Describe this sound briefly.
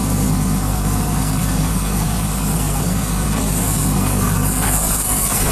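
Diesel engine of a JCB 3DX backhoe loader running steadily as the loader digs and lifts a bucket of soil.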